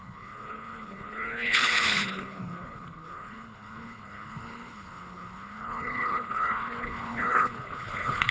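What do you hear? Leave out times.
A Ski-Doo Summit X snowmobile's two-stroke engine (800R E-TEC) running under throttle in deep powder. Its pitch rises and falls as the rider works the throttle, with several loud rushes of noise in between.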